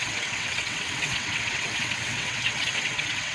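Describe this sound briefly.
Cauliflower and pea curry sizzling in a pot on the stove: a steady, soft, fine crackle of the masala and vegetables cooking.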